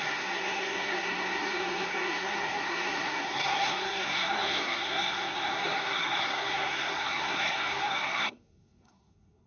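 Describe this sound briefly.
Electric kitchen blender motor running steadily while blending milk with bananas, dates and almonds into a shake.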